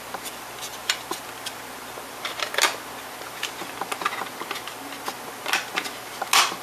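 Scattered light clicks and knocks of a laptop hard drive's USB enclosure, its metal drive tray and outer shell being handled and fitted back together. The sharpest click comes about six and a half seconds in.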